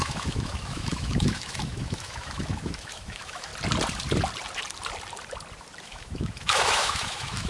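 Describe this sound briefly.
A frenzied school of mullet splashing and churning the shallow water surface as jacks chase them.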